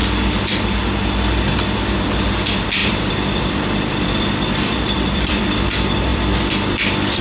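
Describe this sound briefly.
LG 13 kg top-load washing machine running its spin cycle with a newly fitted drain motor: a steady low motor hum with a faint steady whine, and scattered light clicks.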